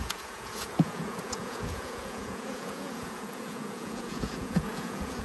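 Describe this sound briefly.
Honeybees buzzing around an open hive, with scattered sharp knocks and clicks.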